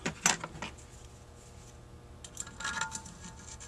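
Small metal parts clicking and clinking as screws with lock washers and a screwdriver are handled on a carburetor body. It comes in two short clusters about two seconds apart, the second with a brief metallic ring.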